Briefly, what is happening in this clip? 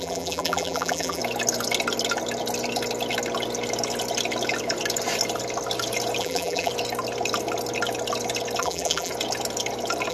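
Aquarium water steadily trickling and dripping, over a low steady hum.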